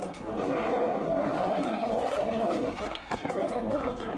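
Skateboard wheels rolling over rough asphalt, a steady rumble, with a sharp click twice.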